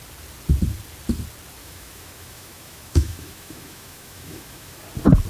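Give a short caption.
A few soft low thumps and one sharp click from a laptop keyboard as a terminal command is typed and entered.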